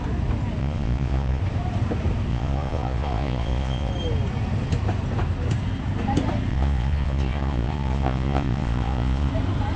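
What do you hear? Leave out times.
Busy open-air market ambience: voices of people talking in the background over a steady low rumble, with scattered small clicks and knocks.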